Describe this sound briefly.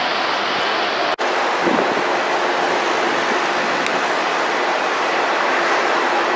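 Steady jet-engine noise from a Boeing 747's four engines as the airliner rolls along the runway, heard from a distance.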